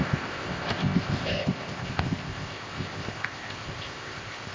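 A brief vehicle horn toot about one and a half seconds in, over steady street noise and low voices.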